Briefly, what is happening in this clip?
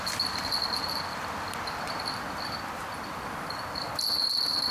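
Steady rain hiss at a riverbank.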